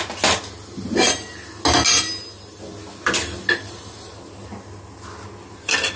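Scattered knocks and clinks of pots and kitchen utensils being handled, the loudest a pair about one and a half seconds in.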